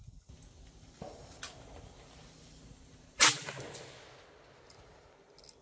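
A single 6.5 mm rifle shot about three seconds in: one sharp crack that fades away over a second or so.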